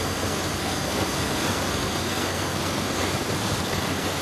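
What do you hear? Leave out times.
Steady hiss of compressed air from a gravity-feed paint spray gun spraying paint, continuous and even throughout.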